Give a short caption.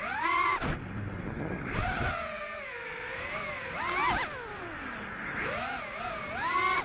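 Small FPV quadcopter's motors and 5x4.8 three-blade propellers whining, the pitch swooping up and down constantly as the throttle changes through flips and turns. Several short rushes of wind noise cut across the whine.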